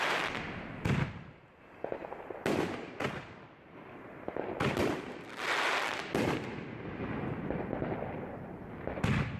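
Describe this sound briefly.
Five-inch canister fireworks shells going off overhead: a run of loud, sharp booms, more than a dozen.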